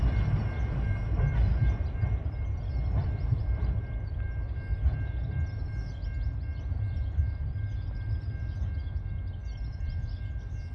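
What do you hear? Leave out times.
Empty log wagons of a freight train rolling past at low speed: wheels clattering over the rail joints with a high wheel squeal.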